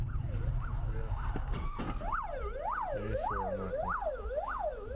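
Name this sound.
siren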